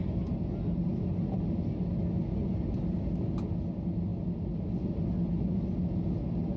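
Airliner cabin noise while taxiing: a steady low hum from the jet engines at taxi power, with a constant drone underneath. There are a few brief clicks, the sharpest about three and a half seconds in.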